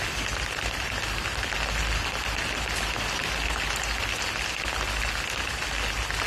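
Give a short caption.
Steady rain falling on wet, puddled asphalt: a dense even patter of drops.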